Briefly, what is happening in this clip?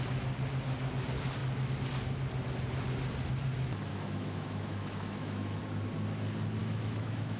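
Motorboat engine droning steadily under wind and water noise.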